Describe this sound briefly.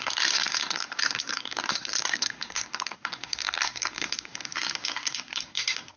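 A crinkly plastic blind-bag wrapper being crumpled and torn open by hand.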